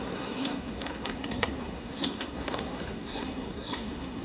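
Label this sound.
bird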